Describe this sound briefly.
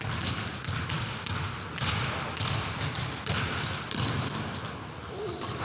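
A basketball bouncing on a hardwood gym floor, a run of dribbles.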